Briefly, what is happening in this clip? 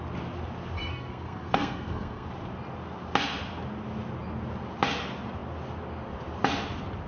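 Steel car-deadlift frame clanking each time it comes down at the bottom of a rep, as a lifter pulls repetitions with a pickup truck on the lever.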